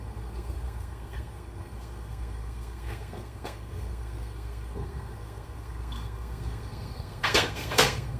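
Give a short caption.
Scattered knocks and clicks from plastic drum fittings and tools being handled.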